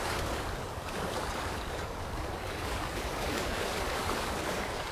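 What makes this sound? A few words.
boat on water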